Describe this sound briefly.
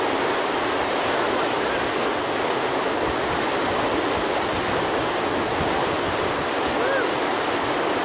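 Steady rushing roar of whitewater pouring through a river hole.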